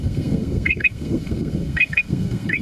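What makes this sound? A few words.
bulbul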